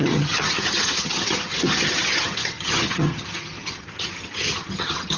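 Plastic wrapping and foam packing sheet crinkling and rustling in irregular crackles as a box cutter slits through the taped packaging around a flat cardboard parcel.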